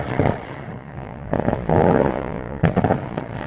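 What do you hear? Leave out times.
Aerial fireworks display.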